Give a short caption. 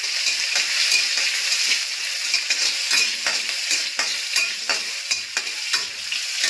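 Mustard and cumin seeds crackling and popping in hot oil in a stainless steel kadai, with a steel spatula scraping the pan.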